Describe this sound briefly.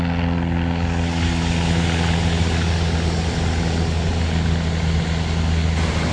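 Steady low engine drone made of evenly spaced hum tones.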